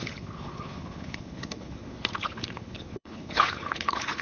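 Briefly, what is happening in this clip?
Hands splashing and squelching in shallow muddy water: a string of short sloshes and splashes.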